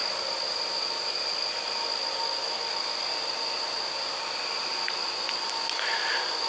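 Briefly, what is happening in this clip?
Crickets singing in a steady, unbroken high-pitched chorus, over a faint hum of distant traffic.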